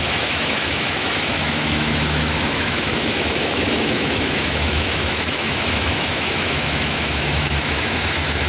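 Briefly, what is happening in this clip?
Hail mixed with rain pelting pavement and grass in a steady, dense hiss.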